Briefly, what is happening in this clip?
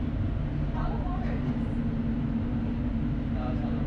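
Busy professional kitchen in service: a steady low hum of extraction and kitchen machinery, with scattered clinks and knocks of metal utensils and pans.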